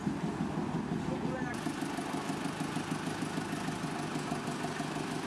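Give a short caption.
Diesel engine of a small 600 mm narrow-gauge locomotive running steadily.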